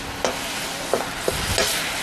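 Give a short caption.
Chopped onions and tomatoes sizzling in a metal kadai, with irregular sharp clinks and scrapes of a steel slotted spoon stirring against the pan. The sizzle swells and fades as the food is turned.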